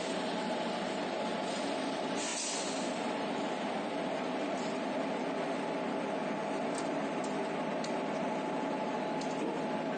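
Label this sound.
locomotive horn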